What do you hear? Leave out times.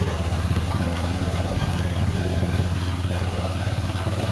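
Miniature railway locomotive's engine running steadily as the train rides along, with occasional clicks from the wheels on the track.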